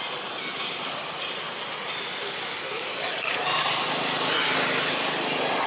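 Outdoor woodland ambience with short, high rising chirps recurring every second or two. A low hum joins about three seconds in, and a brief louder hissing burst follows a little past halfway.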